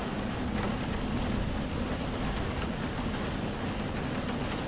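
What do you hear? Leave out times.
Heavy, steady rain heard from indoors, countless drops pattering on window glass.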